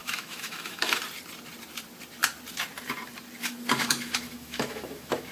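Scattered small clicks and scrapes of a plastic remote-control transmitter case being handled while a locking nut is threaded by hand onto a pushbutton fitted through the case.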